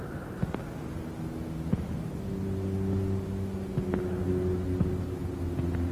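A low sustained drone of several held tones that shift to a new chord about two seconds in, with a few isolated sharp taps scattered through it.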